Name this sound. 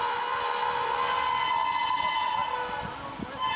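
train horn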